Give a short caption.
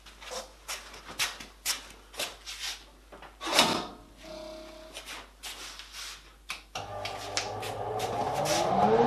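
Scattered knocks from handling the boards.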